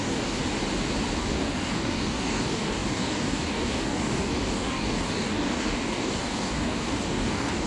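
Steady rushing of river water pouring over a low-head dam spillway, an even, unbroken noise.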